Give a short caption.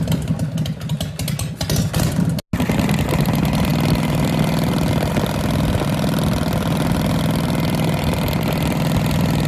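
Custom Harley-Davidson chopper's V-twin engine running.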